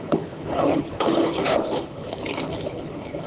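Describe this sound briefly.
Metal ladle scraping and clinking against the side of a cooking pot while stirring a pudding mixture.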